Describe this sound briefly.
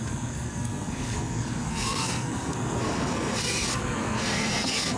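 Cordless drill driving a stainless steel screw in short trigger bursts.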